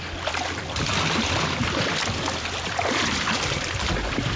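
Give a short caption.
Live kahawai bait splashing and thrashing at the water's surface beside a boat, several short splashes over a steady wash of water.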